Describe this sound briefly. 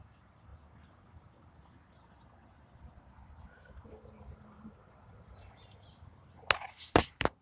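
Birds chirping faintly over a low steady outdoor rumble.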